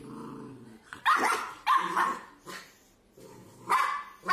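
Golden retriever puppy growling low for about a second, then barking four times in two quick pairs.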